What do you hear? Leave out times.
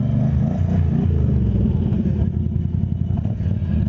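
Can-Am Renegade ATV engine running hard while being ridden, its pitch rising and falling with the throttle.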